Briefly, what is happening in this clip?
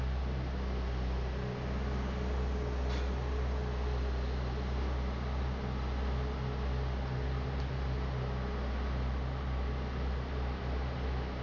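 Diesel engine of a New Holland skid steer loader running steadily as it carries a load of slab wood, with a few faint knocks.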